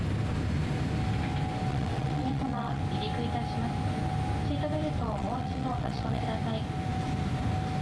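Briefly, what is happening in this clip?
Cabin noise of a Boeing 787-8 taxiing, a steady low rumble.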